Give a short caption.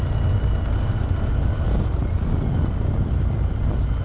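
Off-road vehicle's engine running steadily while driving along a dirt trail, a heavy low rumble at an even level with a faint steady whine above it.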